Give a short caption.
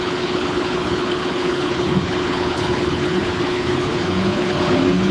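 Inside a Siemens S70 light-rail car: a steady electrical hum while the train stands at the platform.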